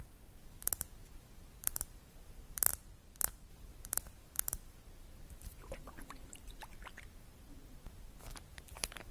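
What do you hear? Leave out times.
Close-miked ASMR mouth sounds imitating a sound.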